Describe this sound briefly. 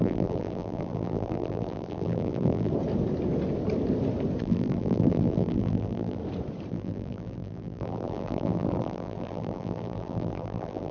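Thunder from a thunderstorm.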